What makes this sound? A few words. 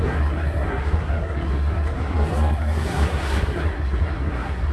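freight train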